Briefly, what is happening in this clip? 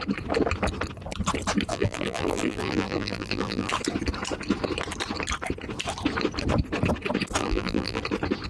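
Close-miked eating sounds, sped up to double speed: chewing, lip smacks and sticky mouth noises of chocolate cake and soft chocolate desserts.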